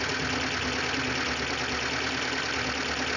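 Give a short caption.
Carburettor four-stroke engine of a 1997 Suzuki Carry T120 SS idling steadily. Its spark plug leads are being worked at the distributor cap to find a misfiring cylinder from a dead plug or plug lead.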